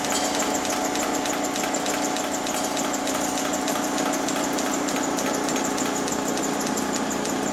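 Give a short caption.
Belt-driven copying lathe running.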